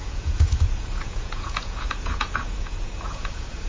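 Computer keyboard being typed on: a short run of light key clicks in the middle, with a few soft low thumps just before them.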